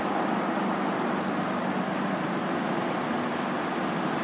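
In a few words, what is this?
bird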